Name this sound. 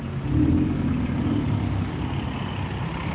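car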